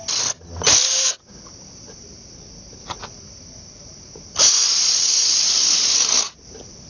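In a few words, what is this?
cordless drill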